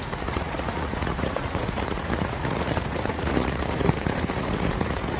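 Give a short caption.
Heavy rain falling steadily on wet stone paving and lawn: a dense, even hiss of countless drops.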